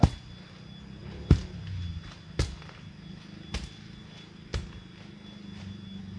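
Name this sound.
digging tool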